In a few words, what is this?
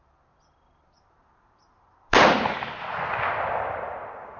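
rifle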